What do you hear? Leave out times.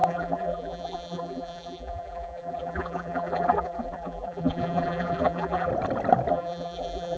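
Scuba diver breathing underwater through a regulator.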